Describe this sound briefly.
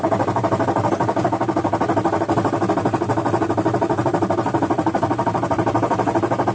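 Top-load washing machine running with a loud, steady mechanical drone: the abnormal noise of a faulty machine.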